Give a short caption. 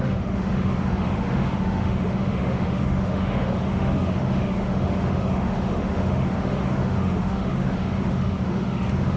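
Steady low drone of a running engine with an even hum, under the faint chatter of people.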